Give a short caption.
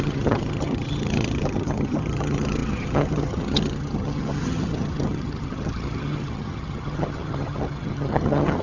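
Motorcycle running at road speed, a steady rumble of engine and road noise, with a few faint clicks.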